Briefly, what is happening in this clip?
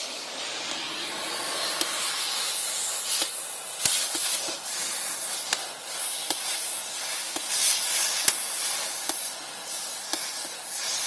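Oxyacetylene cutting torch hissing steadily as it cuts through the seized cotter pin in a steel excavator track's master pin.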